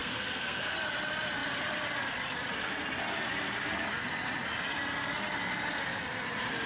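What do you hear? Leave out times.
Yarbo robotic yard machine fitted with its S1 snow-blower module, its electric drive and attachment motors whirring steadily as it drives across the lawn.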